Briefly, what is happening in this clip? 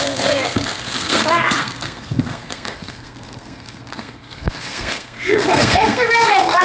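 Gift-wrapping paper being ripped and crumpled off a large cardboard box in several bouts, with young children's high voices and squeals in between.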